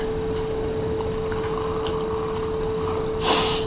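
A faint, steady electrical hum at one pitch throughout. About three and a half seconds in comes a brief breathy hiss at the mouth as the sports bottle is lifted to drink.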